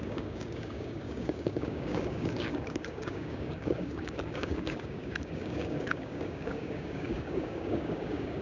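Steady rush of wind on the microphone with waves, and scattered small clicks and taps from hands handling the fishing line and the catch.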